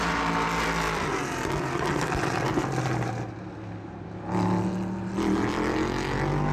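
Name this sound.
race car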